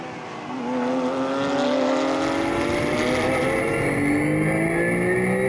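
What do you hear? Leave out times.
Porsche 911 GT3 Cup race car's flat-six engine at racing speed, heard from inside the cockpit: the pitch climbs and drops in steps with each gear change.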